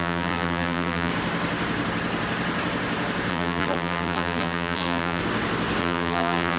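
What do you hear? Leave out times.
A steady engine hum runs throughout.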